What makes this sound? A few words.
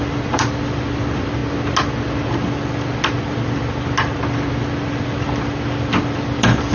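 door lock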